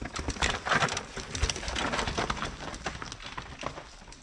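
Downhill mountain bike passing on a rough dirt and rock trail, its tyres crunching and the bike rattling over stones. Loudest a second or two in, then fading.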